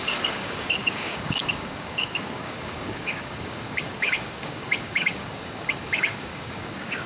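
A bird calling in short, faint, high chirps, mostly in groups of two or three notes about a second apart. A single sharp click sounds about a second in.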